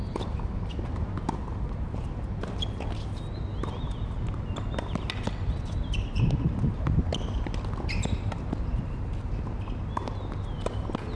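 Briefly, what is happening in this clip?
Tennis rally on a hard court: racket strikes and ball bounces make a run of sharp, irregular knocks over a steady low rumble.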